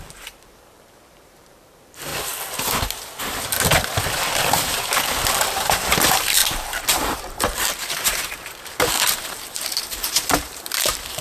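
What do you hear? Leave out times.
Wood being broken up by hand: irregular cracking, snapping and crunching.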